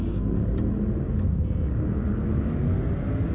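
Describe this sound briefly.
Steady low rumble of street traffic.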